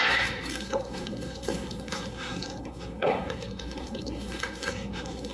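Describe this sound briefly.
A wooden spoon scraping and knocking against glass bowls as sour cream is scraped in and stirred into shredded chicken.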